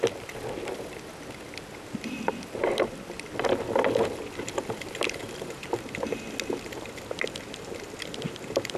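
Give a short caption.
Underwater sound picked up by the camera: irregular bursts of rushing, bubbling water noise.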